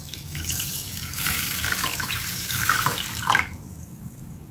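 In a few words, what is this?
water pouring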